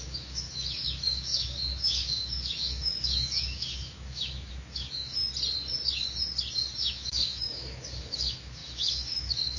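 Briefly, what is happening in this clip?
Many small birds twittering and chirping in a dense, continuous chorus, heard faintly over a low steady rumble.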